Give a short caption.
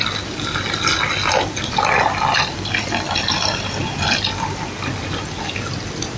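Hot water poured from a small aluminium saucepan into a glass baking dish of chicken pieces.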